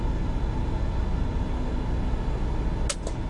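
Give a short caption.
Steady low rumble of a vehicle engine running at idle.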